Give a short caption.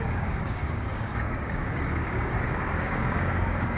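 Steady street noise of traffic and commotion.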